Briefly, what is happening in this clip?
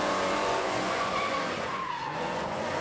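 A car spinning donuts: its engine is held at high revs, the pitch rising and falling, while its rear tyres squeal and smoke against the pavement.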